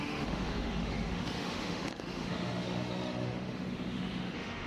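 Wind rushing over the microphone with road traffic noise while riding a bicycle along a road. A brief cut about two seconds in, after which a steady low hum joins.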